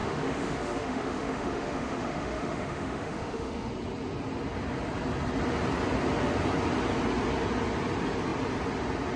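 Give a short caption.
Automatic car wash tunnel equipment running, chiefly its big electric air-dryer blowers.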